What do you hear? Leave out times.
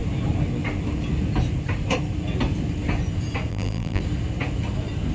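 Indian Railways passenger coaches of an arriving express rolling past at low speed: a steady low rumble.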